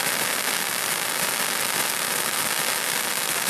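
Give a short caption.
Handheld fountain firework burning.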